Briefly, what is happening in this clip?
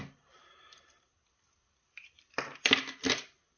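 Metal lock parts clicking and clacking against each other and against a plastic tray as a pin-tumbler lock cylinder is taken apart by hand.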